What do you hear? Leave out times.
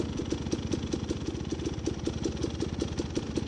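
Dirt bike engine idling close by, a steady, rapid putter that neither revs up nor dies down.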